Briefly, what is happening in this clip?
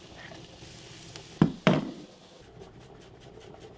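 Butter and minced garlic sizzling in a stainless steel frying pan.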